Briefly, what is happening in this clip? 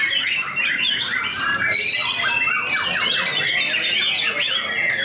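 Young white-rumped shama (murai batu) singing a fast, unbroken stream of short, quickly rising and falling notes.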